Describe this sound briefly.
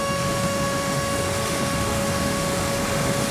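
Electric ducted-fan motor of an E-flite Habu radio-controlled jet in flight, heard from a camera on board.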